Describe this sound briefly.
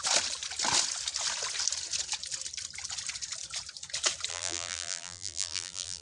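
Water splashing and trickling as fish and prawns thrash in a net held in shallow water, with hands working through the catch: a busy, irregular patter of small splashes.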